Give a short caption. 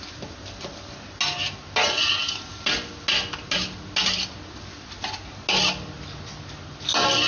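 Spatula scraping and clanking against a wok while tossing stir-fried rice vermicelli.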